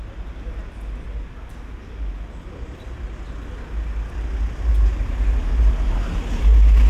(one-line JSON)
{"title": "Rue Beaumont, Uewerstad, Luxembourg - short walk", "date": "2014-07-04 21:50:00", "description": "short walk in Rue Beaumont, location of the first radio broadcast station of Luxembourg, 1924\n(Olympus LS5, Primo EM172)", "latitude": "49.61", "longitude": "6.13", "altitude": "314", "timezone": "Europe/Luxembourg"}